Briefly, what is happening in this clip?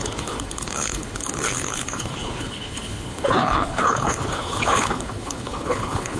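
Ultralight spinning reel clicking and ratcheting as the line is worked against a hooked catfish that keeps pulling.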